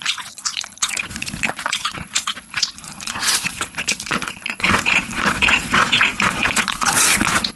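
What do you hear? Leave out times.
Close-miked chewing and crunching of rainbow candy covered in sugar sprinkles: a dense run of crisp crackles, with a couple of brief pauses.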